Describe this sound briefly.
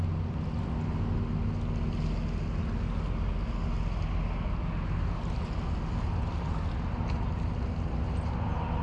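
Steady low engine rumble mixed with wind and water noise.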